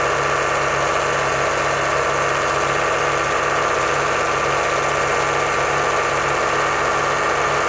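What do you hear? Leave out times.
8mm cine projector running steadily: a constant motor hum with the fast, even clatter of the film transport.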